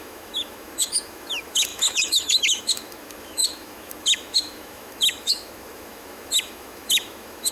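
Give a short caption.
House finch call notes.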